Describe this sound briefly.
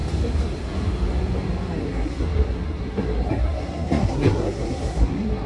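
Hankyu commuter train heard from inside the car as it pulls out and gathers speed: a steady low rumble of wheels on rail, with sharp clicks over rail joints and a faint motor whine.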